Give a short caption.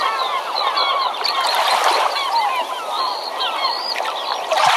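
A flock of birds calling continuously, many short swooping calls overlapping.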